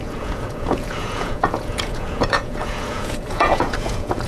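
Gloved hands rubbing miso marinade into cod fillets in a ceramic bowl: soft handling with scattered light clicks and knocks against the bowl, the loudest about three and a half seconds in.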